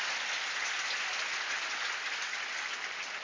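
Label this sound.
crowd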